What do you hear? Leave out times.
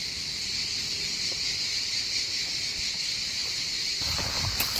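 A steady, high chorus of insects buzzing without a break.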